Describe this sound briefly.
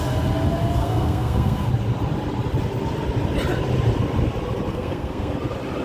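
Metro train noise at a station stop.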